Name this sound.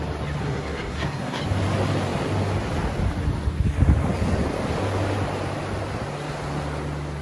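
gull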